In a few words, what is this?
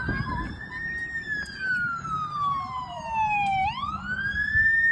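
siren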